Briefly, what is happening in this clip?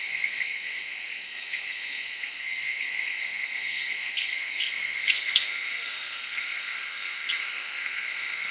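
Night chorus of tropical rainforest insects, crickets among them: several steady high-pitched trills layered together, one with a fast even pulse, with scattered short chirps and clicks on top.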